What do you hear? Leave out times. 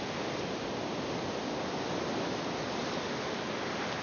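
Ocean surf on a beach: a steady rush of breaking and washing waves that slowly swells and eases.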